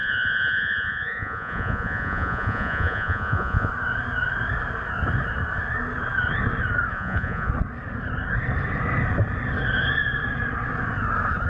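Wind buffeting a camera mounted on a kite in flight, a steady rumbling rush with a high, wavering whistle that drifts in pitch and fades in and out.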